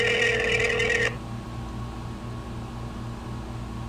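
Telephone ringing: one ring that stops about a second in, followed by a faint steady hum, with rings coming about two seconds on and three and a half off.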